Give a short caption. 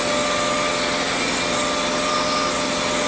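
Air-powered random orbital sander with a 3M Hookit pad and 600-grit paper running steadily with a high whine, scuffing the painted surface of a fiberglass truck cap to prepare it for paint.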